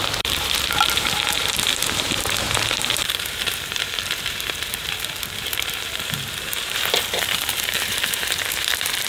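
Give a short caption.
Hot fat sizzling and crackling in a steaming plov cauldron as the rice is scooped out with a metal skimmer, with a few sharp clinks of the skimmer.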